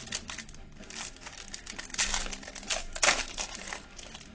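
A silver foil pack of Panini Select basketball cards being torn open and crinkled by hand: a run of crackling rustles, loudest around the middle.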